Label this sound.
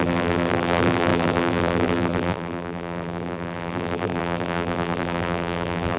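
sea waves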